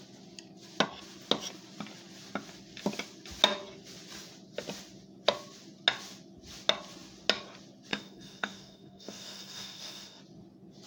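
A metal spoon scraping and clicking against a plate while scooping through powdery Argo laundry starch mixed with arrowroot, with the compacted starch crunching. About fifteen sharp clicks, with soft gritty hissing between them, over a faint steady hum.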